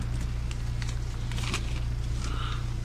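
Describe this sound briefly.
Dried Ajwa dates scooped by hand and dropped back onto a pile in a plastic-lined box: scattered soft clicks and taps with some plastic rustling, over a steady low hum.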